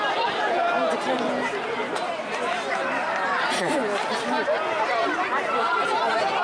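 Many overlapping voices of sideline spectators and players chattering, with a brief louder call about three and a half seconds in.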